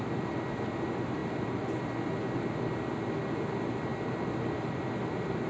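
Steady fan hum, with a thin high tone held over it.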